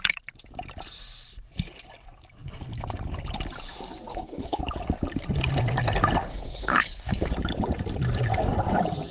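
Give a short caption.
Underwater gurgling and bubbling, heard by a camera below the surface, with scrapes and sharp knocks as it moves along a boat hull covered in growth.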